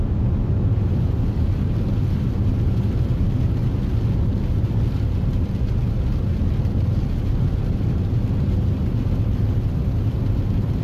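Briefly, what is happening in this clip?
Steady low engine and road drone heard from inside the cab of a large vehicle driving on a wet highway.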